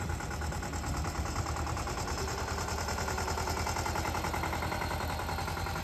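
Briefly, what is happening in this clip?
Eicher 364NC tractor's diesel engine running steadily as the tractor drives slowly.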